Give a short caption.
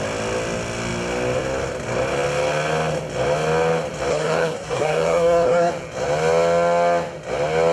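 Large RC model plane's engine being run up on the ground.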